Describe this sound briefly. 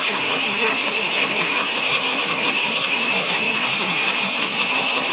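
Fordson New Performance Dexta tractor engine turned over on its starter motor, with a steady high whine.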